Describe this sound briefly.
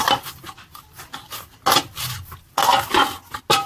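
Hands kneading stiff puri dough of wheat flour and maida in a stainless steel bowl: irregular bursts of dough being pressed, rubbed and turned, with knocks and scrapes against the steel bowl.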